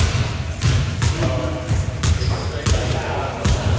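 Basketballs bouncing on a hardwood gym floor: about six irregular thumps, with faint voices between them.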